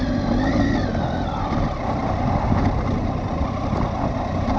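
Triumph Tiger 800XC's three-cylinder engine running as the motorcycle rides slowly along, its pitch rising and falling a little about half a second in.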